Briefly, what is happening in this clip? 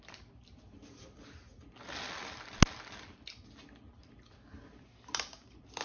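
Plastic seafood-boil bag crinkling and rustling as hands dig through the food, with scattered crunches and clicks of shells and eating.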